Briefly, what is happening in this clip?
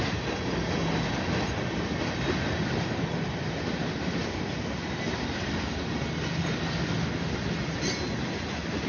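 Freight cars of a manifest train rolling past at speed, steel wheels running on the rails.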